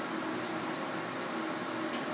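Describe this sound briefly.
Steady hum of an idling hydraulic press brake, its pump and motor running with a fixed drone.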